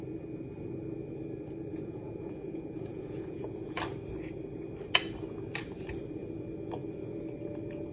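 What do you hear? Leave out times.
A few short, sharp clinks and clicks of kitchenware over a steady low hum.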